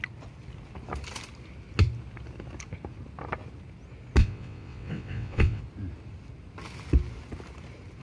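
A wooden digging stick jabbed into wet soil among roots: five sharp knocks about one and a half seconds apart, with lighter scrapes and clicks between.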